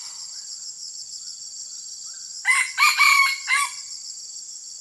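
Red junglefowl rooster crowing once: a short, clipped crow of about four notes, lasting just over a second, a little past the middle. A steady high drone of insects runs underneath.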